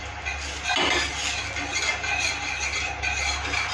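A spatula knocks once on a flat tawa griddle about a second in, then rubs and scrapes back and forth across its surface, spreading oil over the pan.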